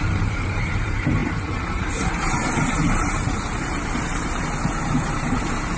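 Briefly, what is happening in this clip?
Heavy dump truck's diesel engine running with a steady low rumble as the truck moves slowly over rough ground, with scattered knocks.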